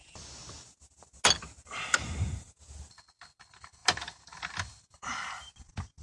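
Scattered clicks and knocks, with short stretches of scraping and rustling, from a screwdriver and hands working on a car's gear-shifter assembly and plastic console trim.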